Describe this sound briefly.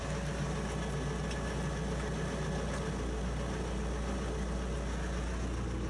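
New Holland T5070 tractor's four-cylinder diesel engine idling steadily, heard from inside the cab.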